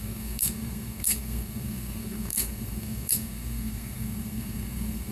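Soroban (Japanese abacus) beads flicked by a finger, giving four sharp clicks: two close together about a second in, then two more a little later.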